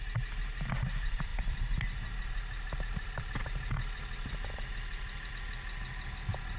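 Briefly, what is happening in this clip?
Caterpillar PL61 pipelayer's diesel engine idling steadily at the open cab, with frequent sharp clicks and knocks over it.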